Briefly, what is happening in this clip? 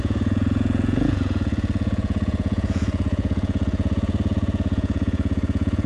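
KTM 450 EXC four-stroke single-cylinder enduro motorcycle engine running at a steady, even speed.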